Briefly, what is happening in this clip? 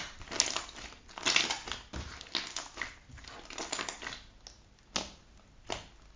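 Glossy slime being squeezed, folded and stretched by hand, giving a dense run of small crackles and pops.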